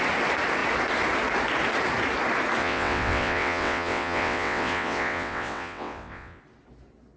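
Audience applauding, the clapping dying away about five and a half seconds in.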